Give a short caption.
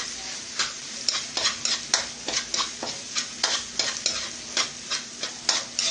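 Egg and diced red onion sizzling in a nonstick wok while a spatula stirs and scrapes against the pan in short repeated strokes.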